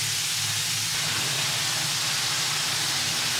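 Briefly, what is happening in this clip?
Hot water pouring from a bath tap into a freestanding bathtub as it fills.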